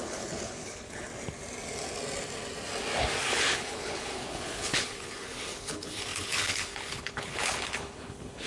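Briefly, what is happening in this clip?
Masking tape being peeled off a car's rocker panel while the freshly sprayed adhesive coat is still wet.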